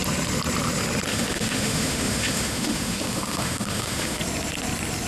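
Thick mango lassi pouring from a blender jar into a plastic cup, a stream of liquid with small scattered splashy clicks over a steady background hiss.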